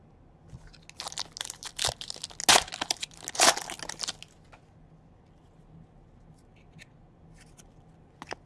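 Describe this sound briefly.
Trading cards handled and flipped by hand.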